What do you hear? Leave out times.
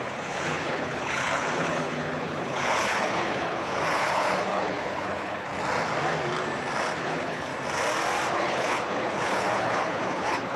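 Barbarian monster truck's supercharged V8 engine revving hard and loud through its freestyle run. The pitch swings up and down.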